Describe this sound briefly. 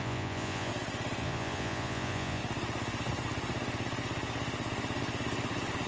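Water gushing steadily from an irrigation pump's outlet pipe onto the ground, over the steady low drone of the pump's motor.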